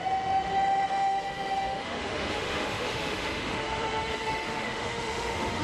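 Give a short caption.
Class 377 Electrostar electric multiple unit accelerating past, its traction motors whining in a pitch that rises steadily, with a steady high tone and the rumble of wheels on rail beneath.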